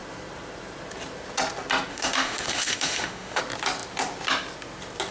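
Irregular sharp clicks and taps of a ferret scrabbling about a carpeted cat tree, starting about one and a half seconds in and running on at roughly three a second.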